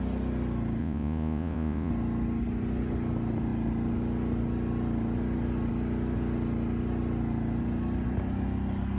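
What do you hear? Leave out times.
Can-Am Outlander 800 XMR ATV's V-twin engine running under throttle while riding, loud and steady.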